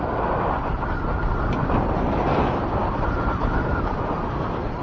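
Honda Fireblade motorcycle riding at town speed: steady engine and road noise with wind rushing over the helmet or bike microphone.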